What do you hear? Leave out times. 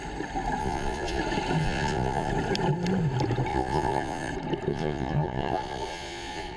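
Underwater scuba diver's regulator breathing.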